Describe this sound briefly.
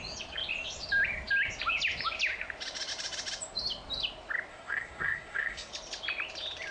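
Thrush nightingale singing: phrases of rapid repeated notes and rattling trills, one after another with short pauses between them.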